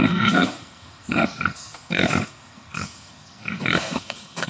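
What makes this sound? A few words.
pig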